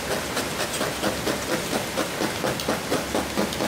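Felting-needle pen tool stabbing rapidly into wool batt: faint, fast, even soft pokes, about five a second, tacking loose wool down over a bald spot.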